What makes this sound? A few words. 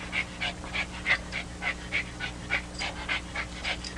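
dog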